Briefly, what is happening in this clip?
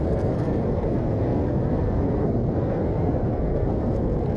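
Wind rushing over a motorcycle-mounted camera at highway speed, with the motorcycle's engine drone underneath.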